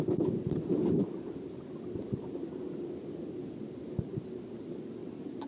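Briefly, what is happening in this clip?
Pool water splashing and sloshing against a phone in a sealed waterproof case as it goes under the surface.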